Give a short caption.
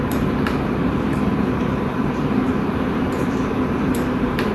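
Steady hum and hiss of a computer and room, with scattered faint clicks, likely mouse clicks.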